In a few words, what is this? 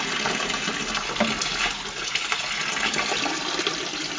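coolant draining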